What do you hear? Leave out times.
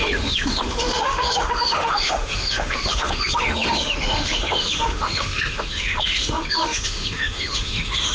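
Caged chickens clucking and calling throughout.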